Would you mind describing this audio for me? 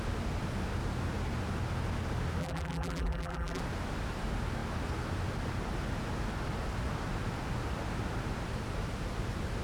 Soundscapes > Nature
Nighttime campground atmos
Nighttime ambiance recorded in the Gulpha campground, Hot Springs, AR, USA. A distant creek can be heard in the background. An Olympus LS-11 linear PCM recorder was used to record this 16-bit field audio recording.
exterior, outdoors, ambience, campground, night, atmos, creek